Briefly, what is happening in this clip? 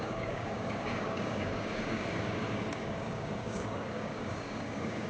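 Heavy diesel engine running steadily at idle.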